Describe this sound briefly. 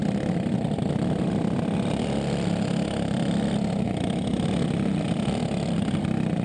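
Briggs & Stratton Animal single-cylinder four-stroke kart engine running on methanol, heard from the kart itself.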